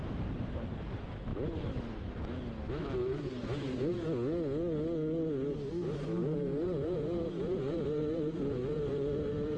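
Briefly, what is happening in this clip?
A racing grass kart's engine heard onboard at speed, its note wavering and rising and falling with the throttle as the kart slows and speeds up.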